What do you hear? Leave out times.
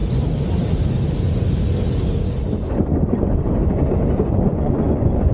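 Narrow-gauge steam train heard from an open carriage window.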